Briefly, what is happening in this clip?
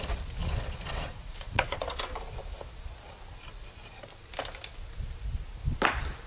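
Scattered knocks and scrapes of broken concrete slabs being handled and shifted, over a steady low rumble.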